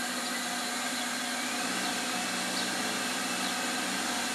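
1994 Toyota Celica's four-cylinder engine running, heard from inside the cabin: a steady hum whose low end grows stronger about two seconds in as the throttle is pressed. The engine is hesitating on the throttle rather than picking up cleanly.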